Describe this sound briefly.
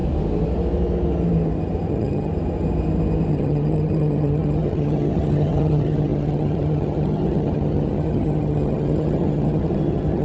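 Jelcz M121MB city bus heard from inside the cabin while driving: its rear-mounted Mercedes-Benz diesel engine runs under load, its note rising and falling several times as the bus accelerates and eases off, over a steady rumble of road and body noise.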